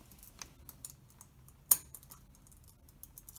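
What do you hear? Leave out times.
Steel leg irons, chain and padlocks clinking and clicking as they are handled and locked together around the ankles. Scattered light metallic clicks, with two sharp, loud clacks.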